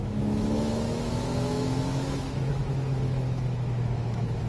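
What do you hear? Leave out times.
Porsche Boxster 986S's 3.2-litre flat-six engine heard from inside the cabin while driving. It climbs in pitch several times as the car accelerates and settles or drops back in between.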